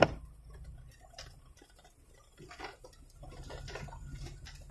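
Inside a car's cabin on a rough dirt track: low, steady engine and road rumble with scattered light taps and clicks, and one sharp knock about a quarter second in.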